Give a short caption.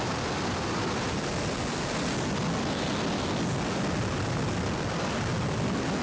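Loud, steady rush of freefall wind blasting over a skydiving camera's microphone, dipping slightly a couple of times as the camera flyer shifts position.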